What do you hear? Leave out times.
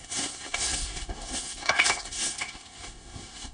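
Irregular scraping and clattering, as of things being handled and set down.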